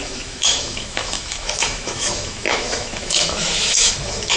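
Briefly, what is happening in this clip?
Close-up eating sounds of a sauce-coated chicken wing being bitten and chewed: wet smacking with a run of sharp, irregular clicks.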